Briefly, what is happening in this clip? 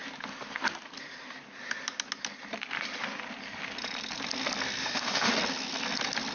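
Bicycle ridden along a dirt forest trail: steady tyre noise with many sharp rattles and knocks over bumps, and stretches of rapid ticking from the freewheel while coasting.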